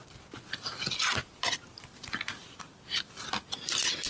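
Tarot cards shuffled by hand: faint, intermittent rustles and clicks of card stock sliding against card stock.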